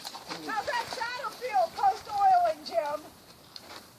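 A person talking for about three seconds, the words unclear, then it drops to quiet background.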